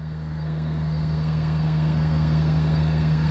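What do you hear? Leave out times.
Engine of heavy site equipment running steadily.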